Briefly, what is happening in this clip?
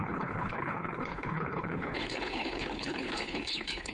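Small balls rolling and clattering down the spiral tracks and chutes of a corrugated-cardboard marble run.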